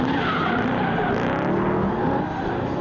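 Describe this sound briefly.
Two drift cars, a Toyota Supra and a Volvo 240, drifting in tandem: engines revving up and down hard with tyres squealing through the slides. The sound jumps abruptly in level at cuts in the footage.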